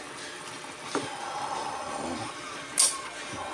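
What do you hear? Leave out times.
A wooden spatula stirring vegetables in a pot, with sharp knocks and clinks of utensils against cookware.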